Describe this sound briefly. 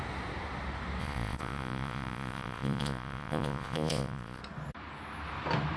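Metal clinks and scrapes of locking pliers and a spanner on a wheelbarrow axle nut as it is tightened, over a steady low rumble.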